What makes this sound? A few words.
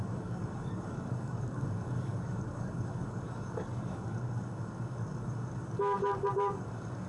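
car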